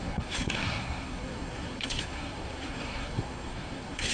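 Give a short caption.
Handling noise as a fish is taken out of a landing net by hand: a few short scratchy rustles and sharp clicks over a low steady rumble.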